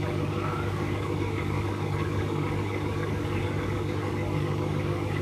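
LG F14U1JBS2 inverter direct-drive washing machine running near the end of its Speed 14 quick cycle: a steady, faint hum that holds even throughout.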